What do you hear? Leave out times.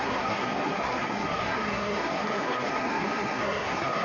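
JR Central 211 series 5000-subseries electric train running at steady speed through a tunnel, heard from just behind the driver's cab: a dense, even rumble of wheels on rail with one steady whine held on a single pitch.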